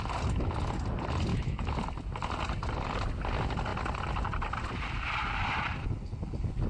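Downhill mountain bike clattering down concrete steps: a rapid, continuous run of knocks as the tyres drop from step to step, with the bike rattling over each one. Near the end it rolls off onto a dirt path.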